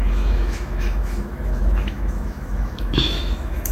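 Several cats eating cooked bone-in chicken from a shared bowl: faint chewing with a few small clicks.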